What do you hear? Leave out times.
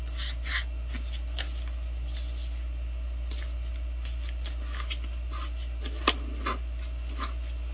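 A sheet of paper being folded and creased by hand into a paper airplane: scattered soft rustles and sharp crinkling clicks as the fingers press the folds flat, over a steady low hum.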